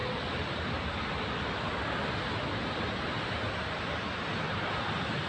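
Steady rushing ambient noise with no distinct events or pitched sound, of the kind given by wind on the microphone and distant traffic.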